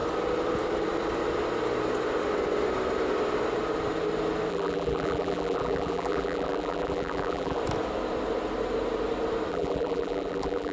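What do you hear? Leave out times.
A car's engine and road noise heard from inside the cabin. It is quieter while the car slows through a junction.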